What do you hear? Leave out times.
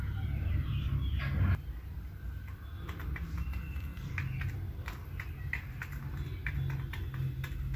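Chickens pecking grain off a concrete floor: quick, irregular sharp taps, with short chirps from the birds.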